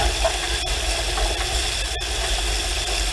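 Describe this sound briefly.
Hurricane 5.9 Sport sailing catamaran under way: water rushing past the hulls, with a steady low wind rumble on the camera microphone.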